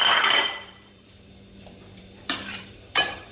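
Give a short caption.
Steel ladle clinking and scraping against a ceramic plate and an aluminium soup pot as chopped greens are pushed into the pot and stirred: about a dozen irregular clinks.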